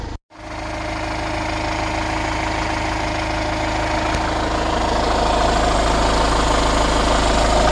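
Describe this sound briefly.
Hyundai Grand Starex van's engine idling steadily.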